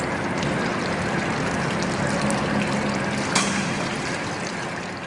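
Swimming-pool water splashing and sloshing as a person is lowered into it. There is one sharp click about three and a half seconds in, and the sound fades away near the end.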